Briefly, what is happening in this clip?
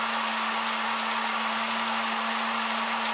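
Drill press running at a steady speed with a small abrasive grinding disc in its chuck, grinding the inner cutter of a Forstner bit to sharpen it: an even whir over a steady low hum.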